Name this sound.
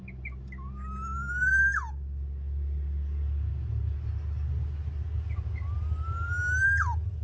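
oriole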